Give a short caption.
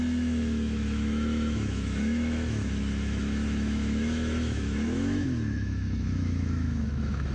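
ATV engine running.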